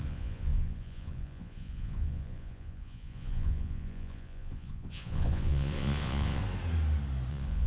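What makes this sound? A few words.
car engine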